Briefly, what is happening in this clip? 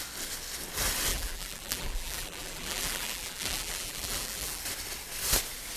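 Thin Sherwin-Williams painter's plastic sheeting crinkling and rustling as it is handled and pulled apart, with irregular crackles.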